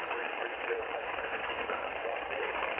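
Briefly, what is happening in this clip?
Icom IC-R30 receiver tuned to 8918 kHz upper sideband on the HF aeronautical band, putting out steady hiss and static.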